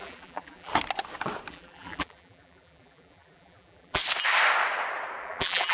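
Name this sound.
steel target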